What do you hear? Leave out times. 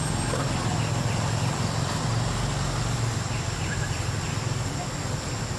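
Outdoor insect chorus: steady high-pitched buzzing over a low hum.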